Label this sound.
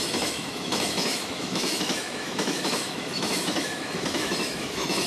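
freight train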